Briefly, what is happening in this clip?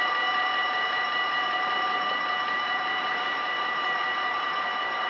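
Dutch level-crossing warning bells ringing steadily while the red lights flash and the barriers come down, warning of an approaching train.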